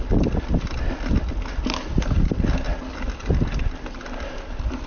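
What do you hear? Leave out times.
Mountain bike riding over rough ground.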